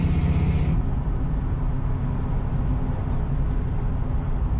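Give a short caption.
1971 Chevrolet C10's V8 with dual Flowmaster-style exhaust, heard from inside the cab while cruising: a steady engine drone under road noise.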